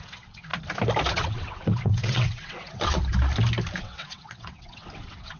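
People eating: scattered light clicks and scrapes of spoons and fingers against plastic bowls, with a few brief low murmurs.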